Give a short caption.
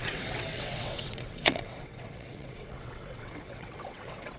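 Handling of a baitcasting rod and reel during a retrieve.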